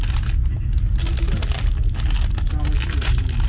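Brown paper bag crinkling as it is handled around a pastry, in quick irregular crackles, over the steady low rumble of a train.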